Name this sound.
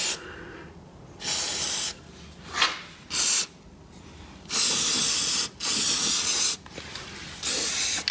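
aerosol spray can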